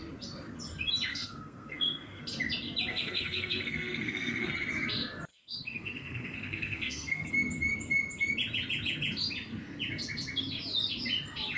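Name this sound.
bird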